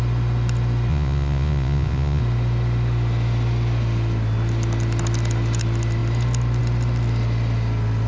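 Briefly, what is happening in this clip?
Caterpillar 305 mini excavator's diesel engine running steadily under the operator, its note dipping and rising slightly now and then as the arm works the rake.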